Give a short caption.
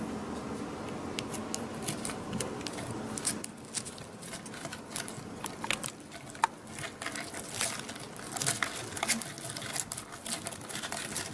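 Irregular scratching and clicking as a Hercules beetle and a giraffe stag beetle grapple, their clawed legs scrabbling and gripping on a textured mat. It comes in busy flurries with a few quieter pauses.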